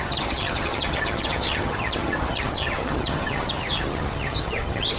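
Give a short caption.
A flock of small birds, gelatik (Java sparrows), chirping in quick overlapping calls.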